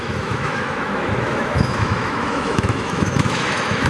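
Basketball dribbled on a gym court: irregular low thuds of the ball hitting the floor, over the steady noise of the hall.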